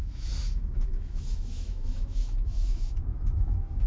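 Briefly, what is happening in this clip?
Low rumble of road and wind noise from an electric Tesla Model Y pulling away and gathering speed.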